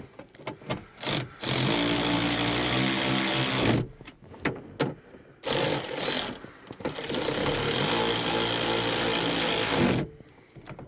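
A cordless power ratchet runs twice, driving the 11 mm bolts that hold a steel under-seat lockbox to the floor: first a burst of about two seconds, then a longer one of about four seconds, with knocks and clicks of the tool and metal between.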